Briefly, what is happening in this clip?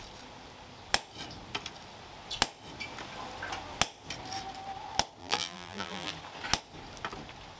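Hammer blows on red-hot leaf-spring steel held with tongs on a steel anvil, forging out a long knife blade.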